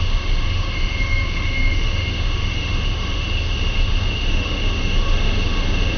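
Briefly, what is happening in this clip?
Fendt Vario tractor driving across a field, heard from a camera mounted on its front.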